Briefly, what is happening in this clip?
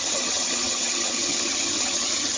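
A steady, even hiss, louder for the first moment, with a brief swell just before it cuts off abruptly.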